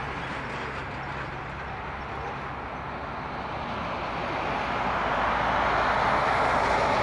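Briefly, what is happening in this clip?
Boeing 737-800's CFM56-7B jet engines running at idle as the airliner taxis onto the runway and holds in position: a steady jet rumble with a low hum.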